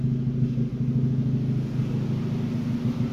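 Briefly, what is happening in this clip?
Opel Corsa C's engine idling: a steady low rumble.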